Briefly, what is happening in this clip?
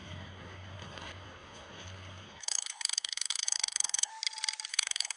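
Drawknife shaving bark and wood off a cedar log.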